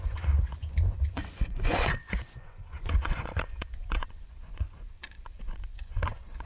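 Wind rumbling on the microphone, with scattered knocks, taps and scrapes from someone moving over a fiberglass boat's cabin top. A longer, louder scraping rustle comes about two seconds in.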